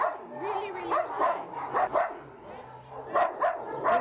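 Dogs in kennels barking over and over in short, sharp barks, with a brief lull about two and a half seconds in.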